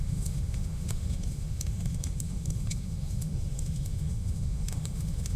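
Wood fire burning in a fire pit, crackling with irregular sharp pops over a steady low rumble.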